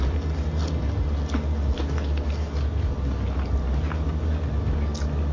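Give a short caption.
A person biting into and chewing breaded fried cheese sticks, with soft wet mouth clicks here and there over a steady low hum.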